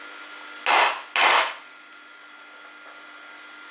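Two loud, sharp knocks about half a second apart, each dying away quickly.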